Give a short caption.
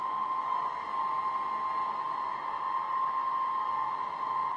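Wall-mounted hair dryer running steadily: a rush of blown air under a constant high whine.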